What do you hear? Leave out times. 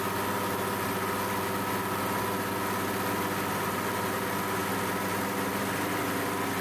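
Diesel injection pump test bench running steadily, its drive spinning a 6D16 injection pump with a dense machine hum of several steady tones.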